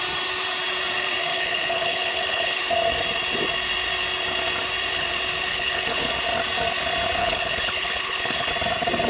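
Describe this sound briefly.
Electric hand mixer running steadily at one speed, its wire beaters whisking egg whites in a stainless steel bowl toward stiff peaks for meringue.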